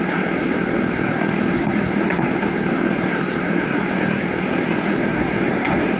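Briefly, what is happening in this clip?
Engine-driven hydraulic power unit for rescue tools running steadily with a hum, with a few short sharp metal cracks as the spreaders bite into the car door.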